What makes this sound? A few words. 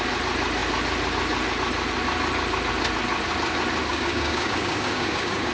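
tractor engine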